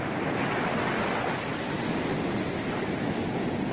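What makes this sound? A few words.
ocean surf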